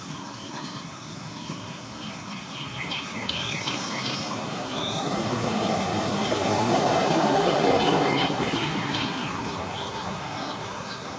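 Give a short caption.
Small birds chirping in the background, short repeated high chirps.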